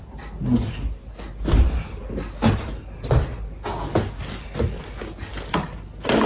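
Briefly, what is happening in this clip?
Kitchen clatter.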